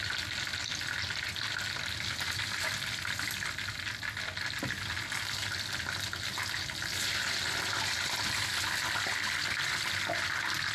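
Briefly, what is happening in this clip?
Masala-coated chicken pieces frying in hot oil in a pan: a steady sizzle, with a few faint clicks.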